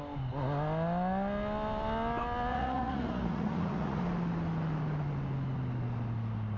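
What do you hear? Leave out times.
Yamaha FZ-09's inline-three engine under hard acceleration: a quick throttle blip.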